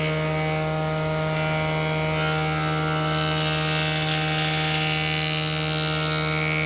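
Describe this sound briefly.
Heavy woodworking machine running steadily: a loud, even hum with higher overtones and hiss above it.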